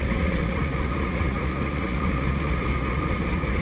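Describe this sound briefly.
Boat engine running steadily with a low, even hum, under wind and water noise as the boat moves through choppy water.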